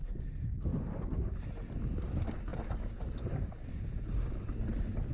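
Mountain bike descending a dry dirt trail: tyres crunching over loose dirt and the chain and frame rattling over bumps, with wind rushing over the microphone.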